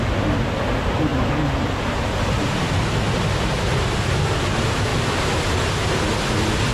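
Steady rushing roar of Soochipara waterfall, an even, unbroken wash of falling water.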